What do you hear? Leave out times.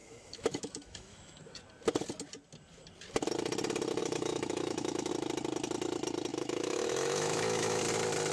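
Quarter-scale Sopwith Pup model's gasoline engine being hand-started: several sharp knocks as the propeller is flipped.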